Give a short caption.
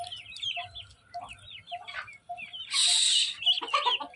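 Young poultry calling: ducklings and chicks peeping in high, short chirps.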